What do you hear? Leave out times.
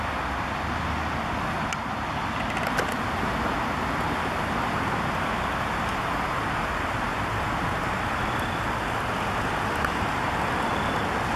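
Steady roadway traffic noise: a continuous rush of cars on a nearby parkway.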